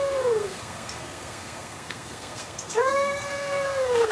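Stray cat yowling in the standoff after a cat fight: two long drawn-out calls that hold their pitch and then drop away at the end, the first fading out under a second in and the second starting about three seconds in. A few sharp clicks near the end.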